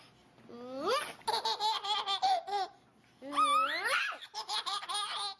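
A baby laughing in two long bouts, each opening with a rising squeal and breaking into quick, rapid pulses of laughter. It cuts off suddenly near the end.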